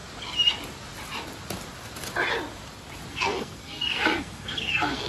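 An animal's calls: about five short calls, each falling steeply in pitch, spaced roughly a second apart.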